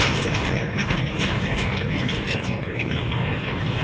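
Heavy truck's diesel engine running steadily with road noise while driving, heard from inside the cab as a low rumble.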